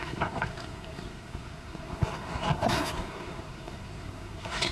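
Pages of a paperback book being riffled and turned, soft paper rustles and small clicks, with one sharp tap about two and a half seconds in, the loudest sound, and a further brief rustle of pages near the end.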